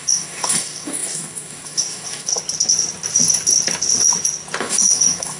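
A cat scrabbling and pouncing after a wand toy on carpet: scattered light ticks and rustles, with a faint high ringing that comes and goes.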